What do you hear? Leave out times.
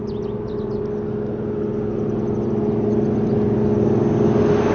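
A small pickup truck approaching along the road, its engine hum and tyre noise growing steadily louder as it nears.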